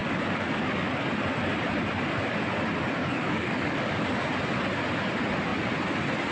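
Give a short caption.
Shallow, fast river water rushing and churning steadily over a rocky bed.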